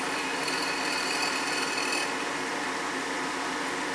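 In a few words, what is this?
milling machine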